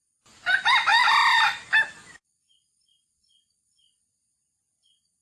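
A male red junglefowl crowing once, a short crow of under two seconds about half a second in, with a brief clipped final note.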